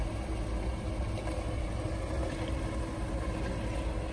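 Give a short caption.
Pot of watery onion and mint masala simmering on the stove, making a steady low hum and soft hiss.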